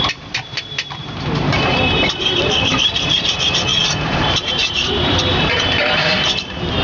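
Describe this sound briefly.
Busy street-stall din of traffic and voices.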